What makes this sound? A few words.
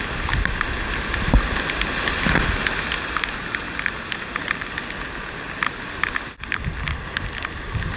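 river rapids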